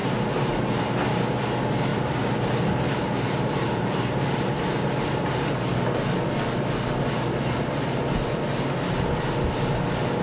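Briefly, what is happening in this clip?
Drum coffee roaster running, with roasted beans being swept around its cooling tray by the turning stirring arms: a steady rasping, scraping noise over a constant machine hum.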